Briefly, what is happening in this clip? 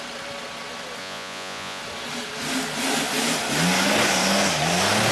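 Small off-road 4x4's engine running low and steady.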